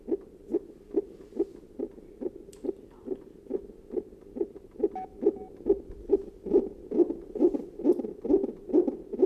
müllenhoffstr., birthplace - müllenhoffstr., birthplace, heartbeat
14.09.2008 23:30
heartbeat before birth